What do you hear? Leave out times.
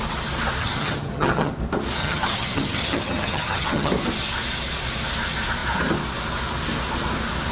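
Dishes, pans and tubs clattering and knocking in a commercial dish pit.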